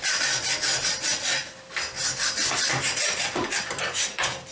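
Hand hacksaw cutting back and forth through a 1¼-inch iron pipe nut cap held in a vise: repeated rasping strokes of the blade in metal, slicing the air-intake slot for a venturi burner.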